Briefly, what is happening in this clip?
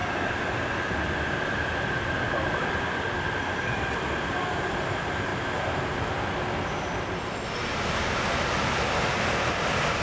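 Distant rubber-tyred monorail trains (São Paulo Line 15, Bombardier Innovia Monorail 300) over steady city noise.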